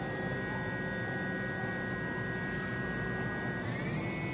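Haas VF-2SS super-speed CNC mill spindle running with no load at about 7,500 rpm, a steady high whine. Near the end its pitch rises quickly and settles higher as the spindle speeds up toward 10,000 rpm.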